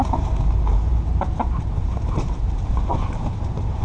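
Backyard hens clucking: a few short, soft clucks scattered through, over a low steady rumble.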